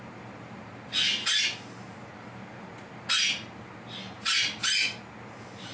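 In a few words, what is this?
parrot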